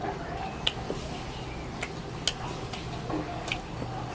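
Mouth sounds of a child chewing a bite of burger: soft wet smacks with a few sharp clicks of the lips and tongue, about four to five in all at uneven spacing.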